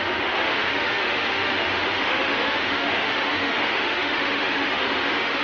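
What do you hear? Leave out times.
Steady mechanical hum with an even hiss from kitchen machinery running, unchanging throughout.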